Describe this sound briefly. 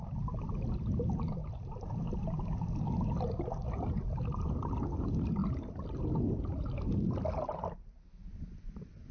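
Muffled underwater rushing and gurgling of the sea heard through a submerged camera, dull with little treble.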